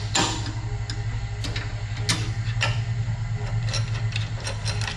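Hand ratchet wrench clicking in short, uneven runs as the nut on a mower's deck-lift assist spring eye bolt is turned, over a steady low hum.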